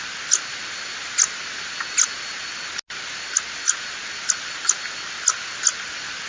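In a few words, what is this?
bat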